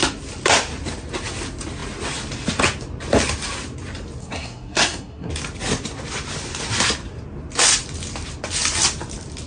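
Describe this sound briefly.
Irregular clicks, knocks and crinkling from unwrapping the packaging and handling the parts of a newly unboxed electric bike.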